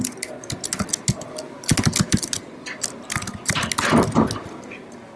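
Computer keyboard being typed on: quick, irregular key clicks, thinning to a pause about five seconds in.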